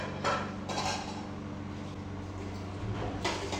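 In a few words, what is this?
dishes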